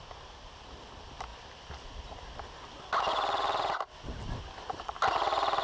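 Airsoft rifle firing two rapid full-auto bursts, each about a second long, about three and five seconds in.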